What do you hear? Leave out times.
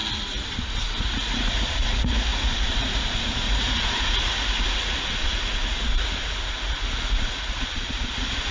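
Steady rush of water from a sailing catamaran moving fast through rough seas, its wake churning off the stern. Several sharp thumps break through.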